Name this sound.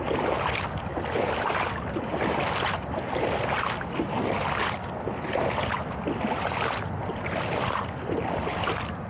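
footsteps in water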